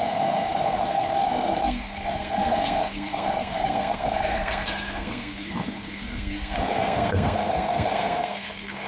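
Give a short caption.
Water running from a hose pipe and splashing as peeled bamboo shoots are rinsed under it, with a few sharp knocks of the shoots being handled.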